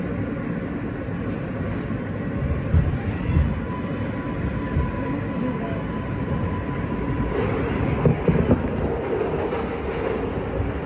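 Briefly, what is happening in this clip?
R143 subway car in motion, heard from inside the car: a steady rumble of wheels and motors.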